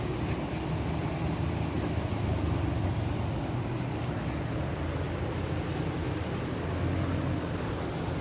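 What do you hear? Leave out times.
Water pouring over a small weir into a pool, a steady rushing splash.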